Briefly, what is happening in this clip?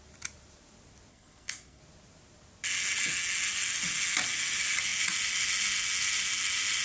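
Leica M3's clockwork self-timer: two clicks as the lever is set.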